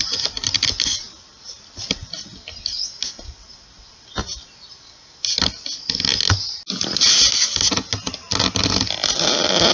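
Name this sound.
handling noise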